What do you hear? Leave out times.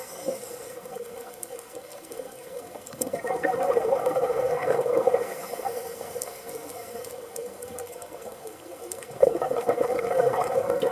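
Scuba diver breathing through a regulator underwater: four long bubbling rushes of exhaled air, with a faint high hiss of inhaling in the quieter gaps between them.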